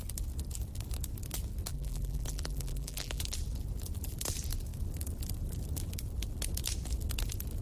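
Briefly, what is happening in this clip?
Wood fire in a fireplace crackling, with frequent sharp pops over a low, steady rumble.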